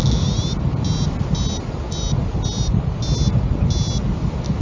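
Paragliding variometer beeping in short high tones a little under twice a second, the first beep longer and rising: its climb tone, signalling that the glider is in rising air. Steady wind rush on the microphone underneath.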